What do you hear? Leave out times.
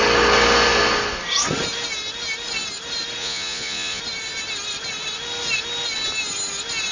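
Bench grinder's wire wheel running with steel arbor press parts, a toothed pinion shaft and a toothed ram, held against it to strip rust: a harsh, scratchy hiss over the motor's whine that changes as the part is worked.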